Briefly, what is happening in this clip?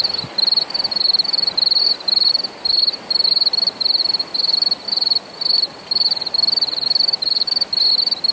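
A cricket singing.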